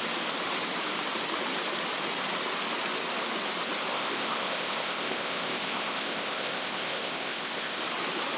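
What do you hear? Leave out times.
Small waterfall pouring down a rock face into its plunge pool: a steady, unbroken hissing rush of falling water.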